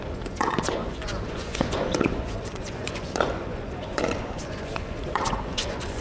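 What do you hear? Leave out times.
Pickleball rally.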